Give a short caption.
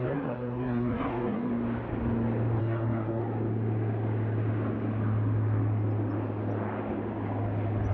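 Airbus A380 landing: loud, steady jet engine noise as the four-engine airliner comes in over the runway and rolls out.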